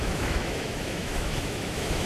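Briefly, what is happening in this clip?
Strong storm wind buffeting the microphone in gusts over the steady rush of a rough sea with breaking waves.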